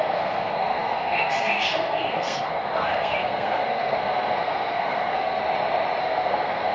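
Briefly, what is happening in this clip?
Delhi Metro Magenta Line train running at speed through an underground tunnel, heard from inside the carriage as a steady, even rushing rumble.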